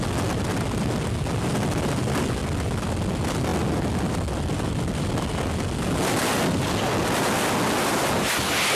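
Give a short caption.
Wind rushing over the camera microphone during tandem skydiving freefall, a loud steady rush.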